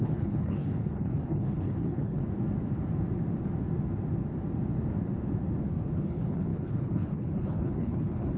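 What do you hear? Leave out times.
Steady cabin noise inside a Boeing 777-200ER on approach with flaps extended: the GE90 engines and the airflow over the airframe make an even low rumble, with a few faint ticks.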